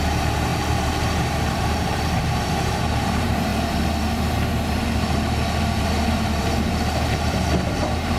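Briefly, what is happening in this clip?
Diesel engine of a CAT 320D2 hydraulic excavator running steadily with a deep, even hum.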